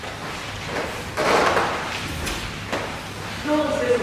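A manual wheelchair rolling across a hard floor, with a scraping rattle about one and a half seconds in and two sharp clicks. A voice starts near the end.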